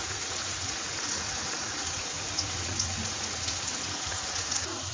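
Beef stew in a thick tomato sauce simmering in a metal pan: a steady sizzle with many small bubbles popping.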